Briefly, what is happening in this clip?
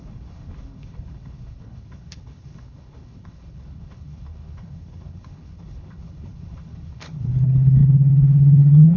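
Chevy 5.3L V8 with a cold air intake, heard from inside the cab while driving: a steady low rumble at cruise, broken by bursts of acceleration in which the intake roar swells and the engine note rises in pitch.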